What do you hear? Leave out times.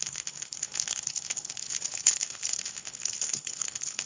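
Small homemade cotton fire starters burning with open flames, giving a steady hiss and dense, fine crackling.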